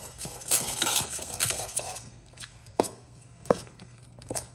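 Fork beating eggs into flour in a stainless steel mixing bowl: quick scraping strokes for about two seconds, then a few sharp metal clinks.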